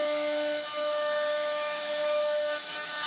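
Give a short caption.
CNC router spindle whining as its carving bit cuts relief patterns into wood, over a constant hiss of cutting.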